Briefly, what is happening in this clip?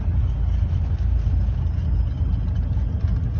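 Piper PA-28 Warrior's four-cylinder Lycoming engine idling with a steady low rumble, heard from inside the cabin.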